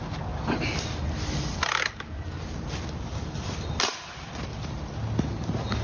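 BazooK-9 tennis-ball launcher firing: its released rod strikes the tennis ball with one sharp crack about four seconds in. A shorter, noisier rattle comes about two seconds in as the launcher is handled.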